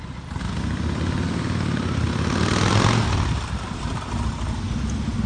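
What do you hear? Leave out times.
City street traffic: engines running low and steady.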